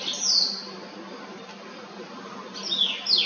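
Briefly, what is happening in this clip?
White-browed wagtail singing: several phrases of quick, sharp downslurred whistles and fast trills, separated by short pauses. A faint steady low hum runs underneath.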